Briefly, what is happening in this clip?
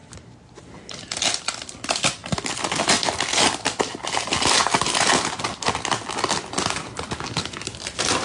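A trading card pack's wrapper being handled and torn open.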